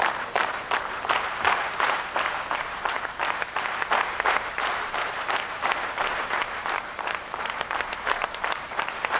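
Large audience clapping in unison, a steady rhythmic applause of about three to four claps a second.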